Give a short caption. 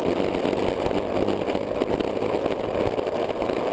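Longboard wheels rolling fast down an asphalt street, heard close up from a camera mounted on the board: a loud, steady rushing noise that holds without a break.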